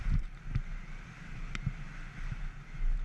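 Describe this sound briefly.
Downhill mountain bike ridden fast over a dusty dirt track: the tyres rumble over the ground while bumps and landings set off repeated knocks and rattles from the bike.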